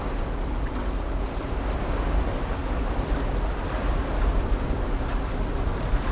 Soundscapes > Nature
A morning recording at Delph Reservoir, Bolton. Recording taken from Reservoir bank on the walkway. Tascam DR-05X. Stereo. 96Khs.
field-recording, lapping, reservoir, water, wind